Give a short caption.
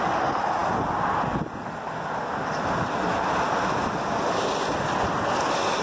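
Swollen floodwater of a river in flood rushing and churning in turbulent rapids, a steady loud wash of water noise, with wind buffeting the microphone.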